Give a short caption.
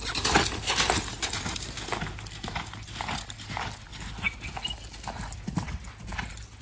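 Hoofbeats of a bay colt loping on a sand arena.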